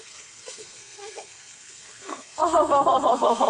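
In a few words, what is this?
laughter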